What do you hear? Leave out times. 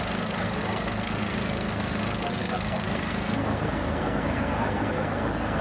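Indistinct voices talking at a distance over the steady low running of a vehicle engine.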